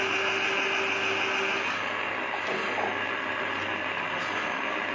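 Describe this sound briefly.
Drain cleaning machine turning a spiral cable down a clogged floor drain: a steady motor whine with the cable rattling.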